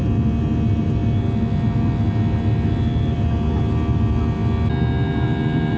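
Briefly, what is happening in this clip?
Boeing 737 airliner's jet engines heard loud from inside the cabin.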